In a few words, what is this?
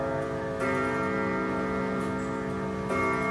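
grandfather clock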